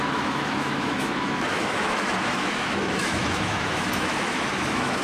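Loud, steady background noise of a factory hall, an even rushing hum with no single clear source and a few faint clicks.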